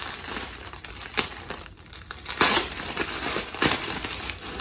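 Clear plastic packaging bag crinkling as it is handled, in irregular rustles, the loudest a little past halfway.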